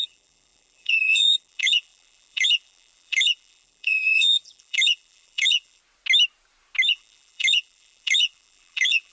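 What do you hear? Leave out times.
American golden plover calling.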